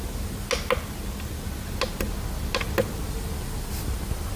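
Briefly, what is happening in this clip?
Go and stop keys on an Intellibox model-railway command station clicking as they are pressed and released, in about five quick pairs, over a faint low hum.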